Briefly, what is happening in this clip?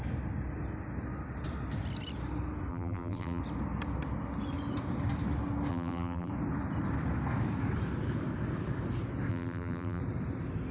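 Steady, high-pitched insect drone, held unbroken, over a continuous low rushing noise of the open riverside.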